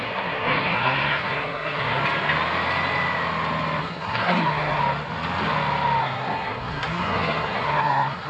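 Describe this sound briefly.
Kubota tractor's diesel engine working under load, its pitch rising and falling again and again as the front blade pushes over brush and small trees.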